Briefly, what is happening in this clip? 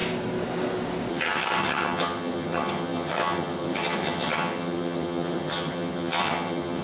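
Thin flat stamped-steel wrenches, a 14 mm and a 12 mm, clicking and clinking against a steering-linkage jam nut and each other as the nut is snugged against the rod end. The clicks are irregular, about ten of them.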